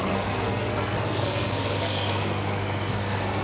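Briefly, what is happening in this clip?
Steady low droning hum of a shopping mall's indoor background.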